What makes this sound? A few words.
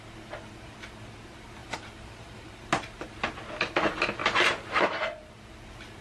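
dishes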